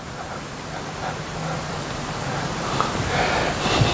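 Outdoor background noise: an even hiss that slowly grows louder, with a faint low hum near the middle.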